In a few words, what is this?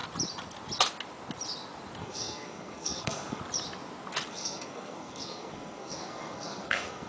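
bird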